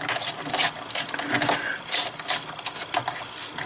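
Irregular clicks and rustling as hands handle insulated hookup wires and work them into a circuit board's screw terminal block, with one sharper click about two seconds in.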